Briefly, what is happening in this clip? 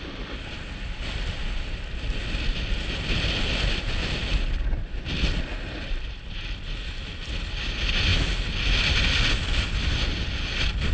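Wind buffeting a helmet-mounted camera's microphone during a fast run down packed snow, with a low rumble under a steady hiss of edges scraping the groomed surface; the rush swells and eases from turn to turn.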